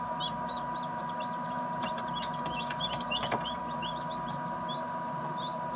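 Newly hatched chicks peeping inside an incubator: short high peeps a few times a second over the incubator's steady hum.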